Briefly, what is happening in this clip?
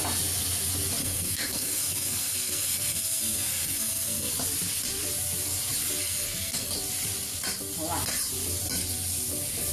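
Eggplant and vegetarian mince stir-frying in a wok: a steady sizzle, with the metal spatula scraping and clinking against the wok several times as the pieces are turned.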